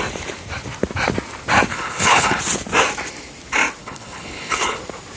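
A young dog panting close by, with footsteps crunching in snow, heard as a run of irregular short bursts; the loudest comes a little over one and a half seconds in.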